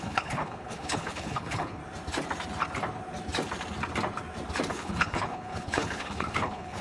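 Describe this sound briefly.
HSP-1N Lavazza Blue capsule filling and sealing machine running.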